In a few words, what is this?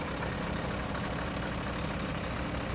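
truck engine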